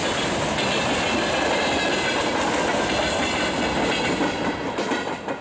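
Freight wagons (tank cars and boxcars) rolling past close by, their wheels clattering over the rail joints. The noise falls away about four and a half seconds in as the end of the train goes by, with a few last sharp clacks.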